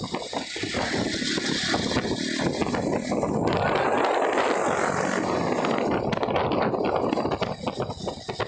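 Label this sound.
wind noise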